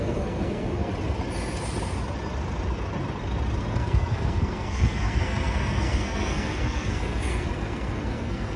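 Road traffic at a city intersection: a steady low rumble of vehicle engines, with the hiss of a passing vehicle swelling and fading in the second half.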